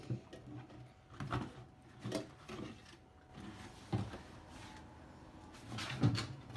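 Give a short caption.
A cardboard subscription box being handled, its flaps knocking and scuffing in irregular bursts.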